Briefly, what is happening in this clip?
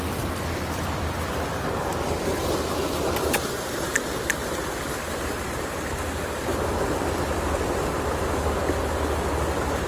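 Steady rushing of a river.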